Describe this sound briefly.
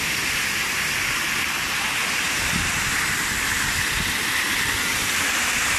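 Steady rush of falling or flowing water from a pool's water feature, an even hiss without let-up.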